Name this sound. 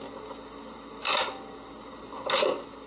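toner cartridge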